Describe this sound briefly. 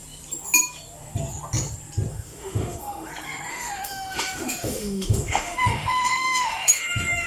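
A rooster crowing.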